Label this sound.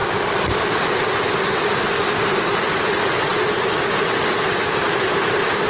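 stream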